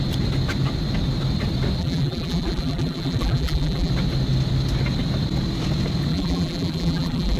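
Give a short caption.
Steady low mechanical hum with a thin high whine over it.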